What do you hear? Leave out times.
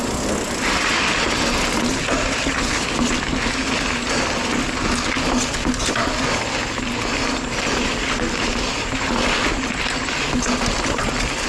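Mountain bike ridden fast along a rough dirt singletrack: knobby tyres rolling over the dirt with a steady drone, and frequent short rattles and knocks as the bike goes over roots and bumps.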